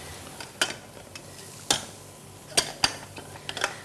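Metal potato masher knocking against the base of a non-stick saucepan while mashing boiled potatoes: a handful of sharp, irregular clicks about a second apart, coming closer together near the end.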